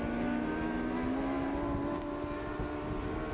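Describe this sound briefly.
A dwarf race car's motorcycle engine heard from inside the car, at racing speed on a dirt oval. The pitch climbs steadily along each straight.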